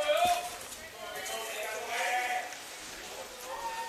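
Distant voices of players and spectators calling out at a ballfield, faint drawn-out shouts heard under the quiet field ambience: one near the start and a longer one around the middle.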